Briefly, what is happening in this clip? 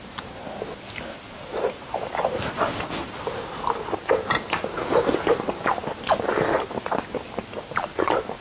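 A person chewing and biting grilled meat, a steady run of small wet mouth clicks.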